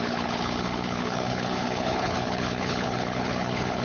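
Mahindra 575 XP Plus tractor's 47 hp four-cylinder diesel engine running steadily under load while it drives a wheat thresher, with the thresher's drum running along with it. The thresher is one sized for a 90–100 hp tractor, which the farmers fear is too heavy a load for this engine.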